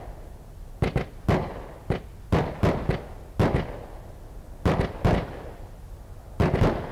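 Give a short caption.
Lesli 'Wütender Weihnachtsmann' 36-shot consumer firework battery firing its shots in quick succession.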